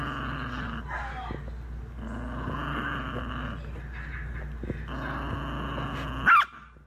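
Small dog growling in repeated runs of about a second and a half, each broken by a short pause, an angry warning growl with teeth bared. Near the end one short, sharp, loud outburst cuts the growling off.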